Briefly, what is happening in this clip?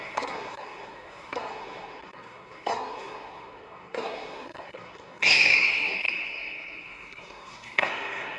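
Tennis rally.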